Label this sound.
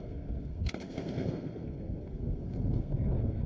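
musket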